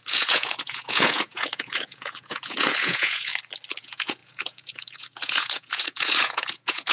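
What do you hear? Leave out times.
Plastic wrappers of trading-card packs being torn open and crumpled in the hands: an irregular run of crinkles, rustles and sharp crackles.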